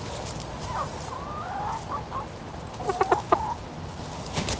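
Backyard hens clucking: a few soft calls that rise and fall in pitch, then a quick run of sharp, louder clucks about three seconds in.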